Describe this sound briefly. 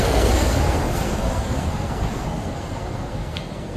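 A motor vehicle passing along the street.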